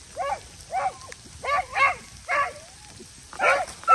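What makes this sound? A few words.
dog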